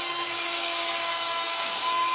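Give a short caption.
CNC router's spindle motor whining steadily as a 1/4-inch end mill clears a shallow pocket in aspen on a rough area-clearance pass at 150 inches per minute.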